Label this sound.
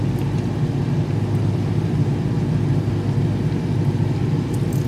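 room hum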